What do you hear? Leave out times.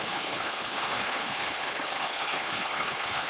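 CNC cutting torch piercing through thick steel plate: a loud steady hiss of the cutting jet.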